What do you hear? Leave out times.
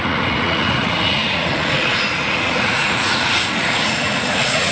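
Embraer ERJ-190 twin turbofan jet (GE CF34 engines) on approach and landing.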